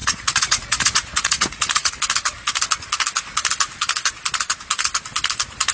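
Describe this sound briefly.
Horse's hooves clip-clopping in a quick, steady run of hoof beats as the horse is ridden along.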